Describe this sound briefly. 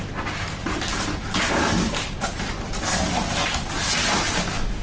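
Packing tape being picked at and pulled off the top of a cardboard box: faint, scattered scratchy rips and cardboard rustles.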